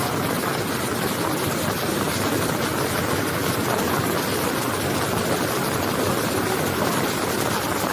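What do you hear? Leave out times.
Brown floodwater rushing in a steady, loud torrent, with a wheel loader's diesel engine running as the machine pushes into the flow.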